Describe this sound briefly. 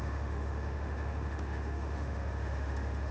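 Tractor-trailer truck running down the road: a steady, deep engine drone under broad road noise.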